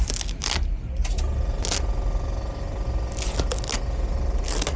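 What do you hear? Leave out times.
Scattered sharp clicks, knocks and scrapes over a steady low rumble.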